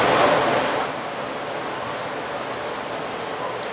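Steady hiss-like room noise, dropping to a quieter level about a second in.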